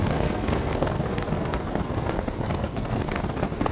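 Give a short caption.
Heavy wind noise on the microphone of a twin-turbo Nissan 300ZX (Z32) driven at speed, with the 3.0-litre twin-turbo V6 faintly rising and falling in pitch underneath.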